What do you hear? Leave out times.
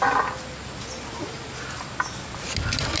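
A stainless-steel ladle clinking and knocking against steel plates and dishes while rice is served: a few separate knocks.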